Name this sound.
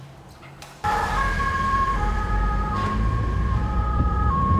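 siren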